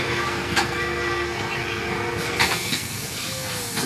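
Kiddie airplane ride running with a steady two-note hum that cuts off about two and a half seconds in. Two sharp clicks are heard along the way, and a faint tone rises and falls near the end.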